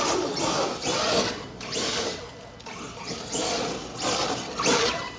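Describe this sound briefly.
Arrma Kraton 8S electric RC truck accelerating hard on loose dirt in a series of repeated bursts.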